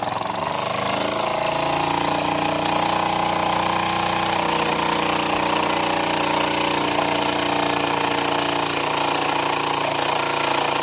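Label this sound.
steam engine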